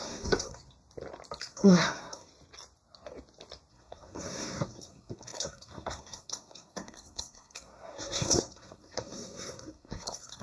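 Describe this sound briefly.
Close-miked mukbang eating: chewing and slurping of kimchi and watery rice in irregular bursts, with light clicks of chopsticks and spoon.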